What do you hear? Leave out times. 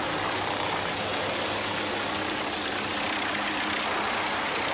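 MQ-8B Fire Scout unmanned helicopter's turboshaft engine and rotor running steadily, with a thin high whine.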